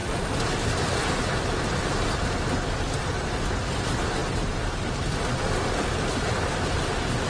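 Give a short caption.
Steady rain and wet-road tyre noise heard from inside a moving semi truck's cab, over the low drone of the truck's diesel engine.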